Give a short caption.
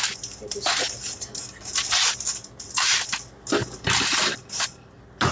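Food being handled at a kitchen counter: a run of short rustling, scraping noises.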